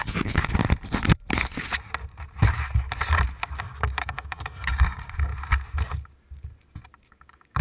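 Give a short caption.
Irregular knocks, scuffs and rattles of a body-worn action camera being jostled as the rider moves along a dirt forest trail, with low thuds among them.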